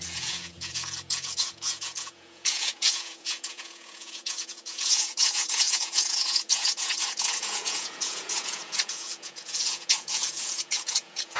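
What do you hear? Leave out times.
Steel plastering trowel scraping and smoothing wet cement-and-gravel mortar, a gritty rasping in quick, irregular strokes.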